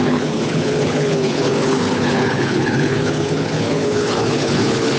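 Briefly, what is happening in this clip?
A pack of Street Stock race cars running hard around a dirt oval, their engine notes overlapping and rising and falling as they go through the turns.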